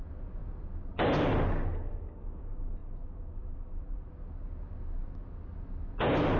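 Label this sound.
gunshot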